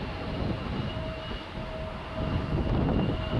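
Jet airliner on final approach, heard as a steady distant engine rumble with a faint high steady tone over it. Wind buffets the microphone in gusts about two and a half seconds in.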